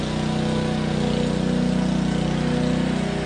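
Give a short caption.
Small petrol garden-tool engine running steadily.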